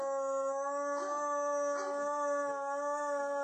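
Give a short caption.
Basset hound howling in long, drawn-out, wavering howls with a few brief breaks for breath: separation distress at being left by its owner.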